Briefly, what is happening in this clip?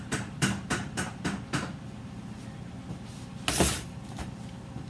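Loaf soap mold full of fresh cold process soap batter being tapped down on a stainless steel work table to settle the batter.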